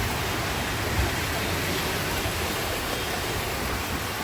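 Steady rushing noise of a heavy downpour over a flooded street, rain and running flood water together.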